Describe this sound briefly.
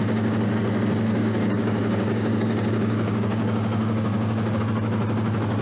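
Cessna 172's diesel engine and propeller droning steadily in flight.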